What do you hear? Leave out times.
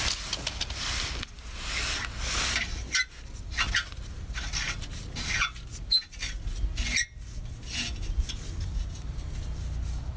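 A wrench and other hand tools clinking and scraping on steel exhaust hardware as a downpipe is bolted up under the car: many short, irregular metallic clicks over a low steady hum.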